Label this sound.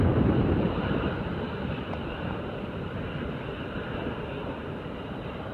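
jet engine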